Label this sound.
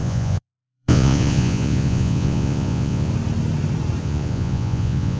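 vehicle engine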